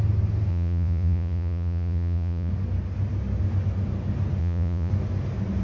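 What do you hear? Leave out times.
A boat's engine running with a steady low drone, under a constant rush of wind and water.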